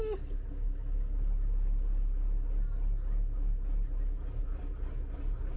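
Magirus Deutz truck's air-cooled Deutz diesel engine running steadily at low revs, a low, constant hum.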